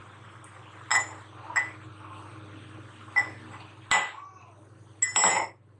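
Stainless-steel mortar knocked against a steel plate to tap out coarsely crushed pepper and cumin: four separate ringing metal clinks. Near the end comes a louder, longer clatter as the steel mortar and pestle are put down.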